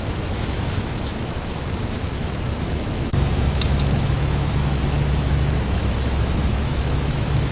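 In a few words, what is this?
cricket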